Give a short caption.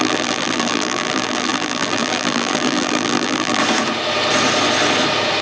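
Metal lathe running and turning down the thread on a hardened steel drill spindle.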